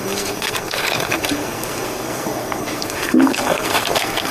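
Scattered light clicks, knocks and rustles of handling and movement in a quiet lecture hall, with a louder cluster of knocks about three and a half to four seconds in.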